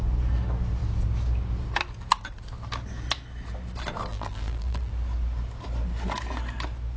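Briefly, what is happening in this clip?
Scattered metal clanks, knocks and scrapes from steel parts being handled, over a steady low mechanical hum.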